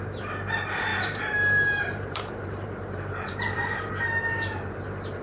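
A rooster crowing twice, about half a second in and again about three and a half seconds in, each crow ending on a held note. A single sharp click between the two crows.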